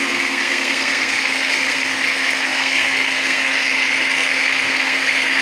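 Fish curry with chunks of chayote sizzling and simmering in a pan: a steady hiss.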